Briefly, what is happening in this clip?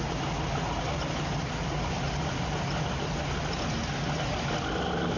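Classic American cars' V8 engines running loudly and steadily at low speed as the cars roll by one after another: a third-generation Pontiac Firebird, a C2 Corvette Sting Ray coupe and a 1967 Chevelle SS.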